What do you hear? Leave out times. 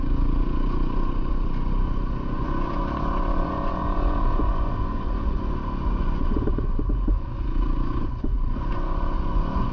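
A 450cc four-stroke single-cylinder dirt bike engine running under way, its revs rising and falling a few times.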